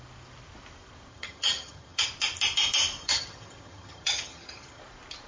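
Metal spoon clinking against a plate while scooping up curry: a quick run of sharp clinks in the middle, then one more about a second later.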